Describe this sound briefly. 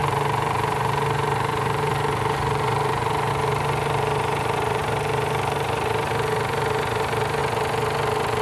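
Twin Jensen #35 toy steam engines running together on one shared electric-fired boiler plant, a steady, fast, even mechanical whir and chuff with a few held tones, unchanging throughout.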